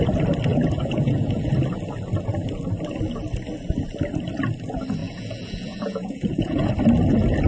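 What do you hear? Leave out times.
Muffled underwater rushing and gurgling water noise.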